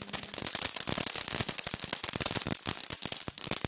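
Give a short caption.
Ground fountain firework spraying sparks: a high, steady hiss with dense, rapid crackling over it.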